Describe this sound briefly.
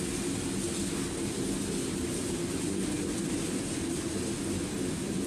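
Loaded covered hopper cars of a sand train rolling past at a steady speed: a continuous rumble and clatter of steel wheels on rail.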